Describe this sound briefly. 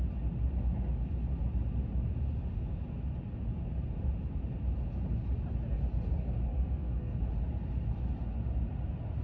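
Steady running rumble inside a moving commuter train as it travels along the track.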